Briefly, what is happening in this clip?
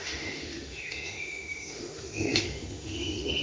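Woodland birdsong: several birds singing short, repeated chirping phrases, some falling in pitch, over a faint background hush. Now and then there are a few sharp clicks and soft rustles.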